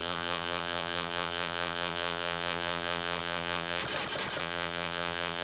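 American Model Quarter Horse single-cylinder model steam engine running steadily on compressed air at about 3 pounds of pressure: a fast, even rhythm of exhaust puffs and mechanical clatter over a constant hiss of air.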